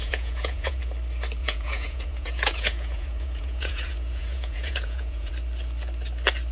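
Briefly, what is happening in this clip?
Paper crinkling and crackling as a sheet of printer paper is folded and creased by hand into a paper airplane, in short irregular crackles. A steady low hum runs underneath.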